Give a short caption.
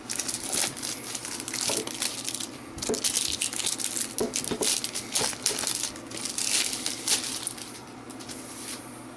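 Plastic shrink wrap crinkling and crackling in irregular bursts as it is torn and peeled off a metal trading-card tin.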